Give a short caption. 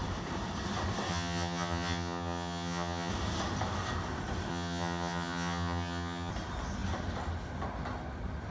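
JR East E233-series electric commuter train running past and pulling into the platform, its wheels clacking over the rail joints.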